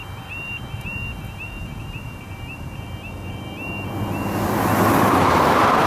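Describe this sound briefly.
Level crossing warning alarm sounding its repeating two-note yodel as the barriers come down.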